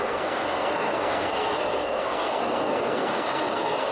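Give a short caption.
Amtrak GE Genesis diesel locomotive sounding its horn for a grade crossing.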